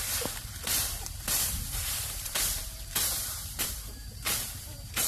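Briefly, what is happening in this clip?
A blade chopping through lemongrass stalks.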